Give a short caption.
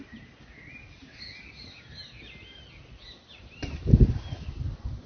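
Elephant's trunk working and slapping in a shallow muddy puddle, mixing the dirt into the rainwater.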